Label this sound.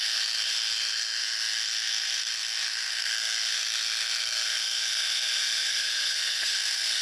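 electric tool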